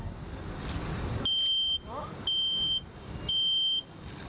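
Smoke alarm sounding its temporal-three evacuation pattern, set off by smoke from the mock dorm-room fire: three high-pitched half-second beeps, half a second apart, starting about one and a half seconds in.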